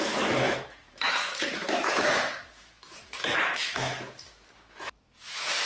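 Cardboard shipping box being torn open: packing tape ripped off the seam and the flaps pulled back, heard as several separate ripping strokes of about a second each.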